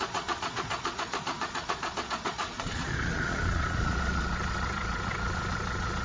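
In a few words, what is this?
diesel engine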